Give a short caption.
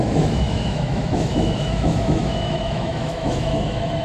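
Beijing Subway BDK03 metro train at the platform.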